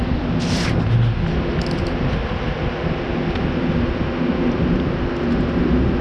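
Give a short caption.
Steady hum and rush of an electric box fan running, with a few brief scrapes and clicks of a utility knife cutting cardboard on a concrete floor.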